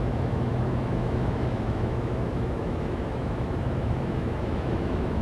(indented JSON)
{
  "title": "Jizanmilek, Koto island - In a tunnel",
  "date": "2014-10-29 12:55:00",
  "description": "In a tunnel, inside the cave\nZoom H2n MS+XY",
  "latitude": "22.06",
  "longitude": "121.57",
  "altitude": "52",
  "timezone": "Asia/Taipei"
}